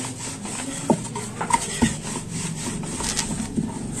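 Wooden rolling pin rolling out a ball of rice-flour dough on a wooden board: faint rubbing with a few light knocks.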